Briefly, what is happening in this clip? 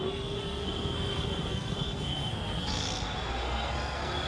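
Busy city-street traffic: the running of auto-rickshaws, motorbikes and cars at an intersection.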